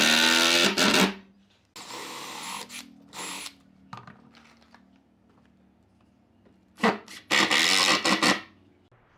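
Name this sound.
power drill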